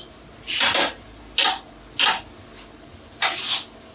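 Five short scrapes and clinks of a metal kitchen utensil against a frying pan and bowls, spaced irregularly over about four seconds.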